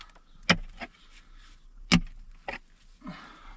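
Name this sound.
pickaxe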